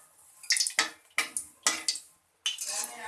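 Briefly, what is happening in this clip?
A wire skimmer and steel spatula scraping and knocking against a steel frying pan, in a series of short strokes, as fried fritters are lifted out of the oil.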